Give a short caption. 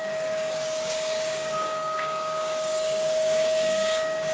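Vacuum cleaner running.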